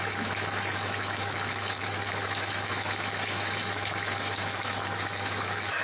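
A large stainless-steel pot of chopped onions, peppers and carrots boiling hard: a steady, even bubbling and hiss over a faint low hum. The vegetables are cooking down for Indian restaurant base gravy. A short, sharp sound breaks in about six seconds in.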